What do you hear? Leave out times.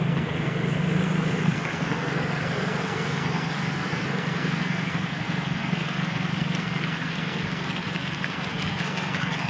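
OO gauge model train running.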